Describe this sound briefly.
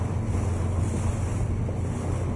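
Wind buffeting the microphone over choppy water, with waves and spray washing under sailing yachts, and a steady low hum underneath. A few short sharp knocks stand out briefly.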